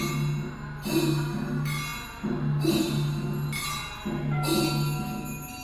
城隍廟, Chenggong St. - In the temple
Morning in front of the temple
Binaural recordings
Hualien County, Taiwan, 29 August 2014